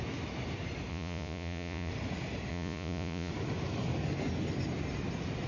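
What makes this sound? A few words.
freight train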